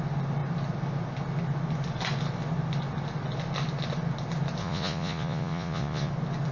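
Small plastic kit pieces and their bag handled by fingers: scattered faint clicks and crinkles with a few sharper ticks, over a steady low hum.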